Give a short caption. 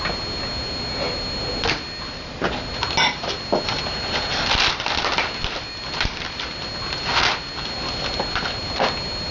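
Hands tossing raw chicken wings in dry rub inside a disposable aluminium foil pan: irregular crinkles and taps of the thin foil and soft slaps of the meat, coming in quick clusters.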